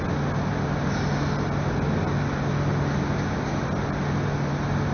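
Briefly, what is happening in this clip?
Steady low machine hum, with a few faint clinks of a serving spoon against steel buffet dishes.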